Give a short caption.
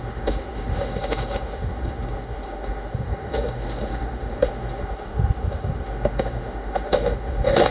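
A figure being taken out of its cardboard box and packaging by hand: scattered light clicks, taps and rustles.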